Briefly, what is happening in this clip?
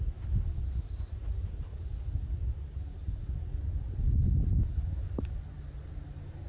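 A golf driver striking a ball off the tee.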